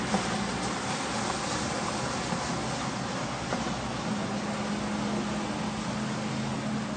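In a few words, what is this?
ship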